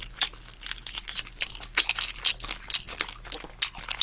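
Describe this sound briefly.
Close-miked chewing of sauced Korean fried chicken: a long run of crisp crunches from the fried coating, with wet mouth sounds between bites.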